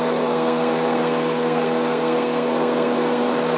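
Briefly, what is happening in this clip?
Cabin drone of a Cessna 182Q Skylane in flight: its six-cylinder piston engine and propeller make a steady hum with rushing wind noise.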